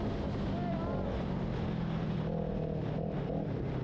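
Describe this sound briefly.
Kawasaki Ninja ZX-10R's inline-four engine running while riding in traffic, its pitch slowly rising and falling with the throttle, under steady wind rush on the helmet microphone.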